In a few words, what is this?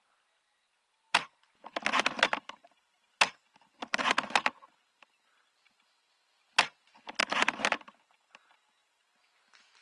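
airsoft rifle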